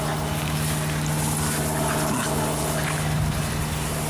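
A Scottish terrier and a Sealyham terrier tugging at a rope toy together, with brief dog vocal sounds about two seconds in and again around three seconds, over a steady low hum.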